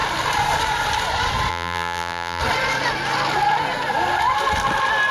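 Several electric RC racing boats running flat out, their motors making high whining tones that rise and dip as the boats turn around the buoys.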